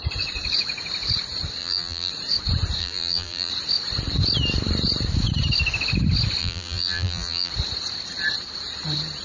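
A leopard feeding on an impala ram carcass, tearing through the skin to get at the meat: irregular bouts of low tearing and chewing sounds, loudest in the middle. Behind it, a steady chorus of crickets pulses about two to three times a second.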